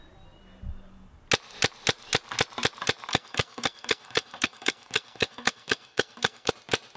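Fully automatic paintball gun firing a long, evenly spaced string of sharp pops, about five shots a second. The string starts about a second in and stops just before the end.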